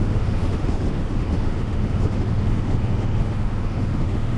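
Harley-Davidson Breakout's V-twin engine running steadily as the motorcycle cruises along the road, with wind noise on the microphone.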